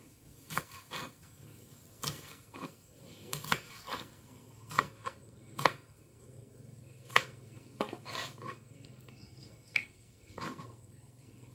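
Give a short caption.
Kitchen knife slicing green chillies on a plastic cutting board.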